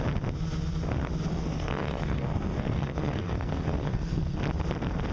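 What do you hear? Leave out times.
MikroKopter X8 octocopter's eight brushless motors and propellers humming steadily in flight, heard from the camera mounted on the craft, with wind noise on the microphone.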